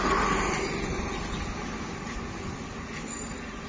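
A road vehicle passing: an even rushing noise that swells in the first second and then slowly fades.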